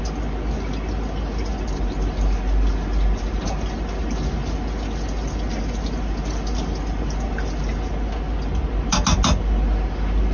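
A spoon being rinsed at a kitchen sink, with water trickling and dripping. Near the end there is a quick run of three or four sharp knocks.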